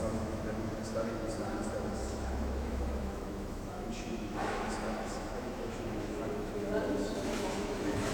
Am Hof, Bonn, Deutschland - Passageway Uni Bonn
This large passageway has a very specific acoustics due to its baroque architecture with its marble floors and smooth walls.
Nordrhein-Westfalen, Deutschland, 24 August